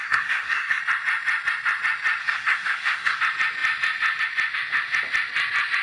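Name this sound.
model steam locomotive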